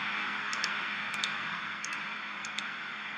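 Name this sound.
computer mouse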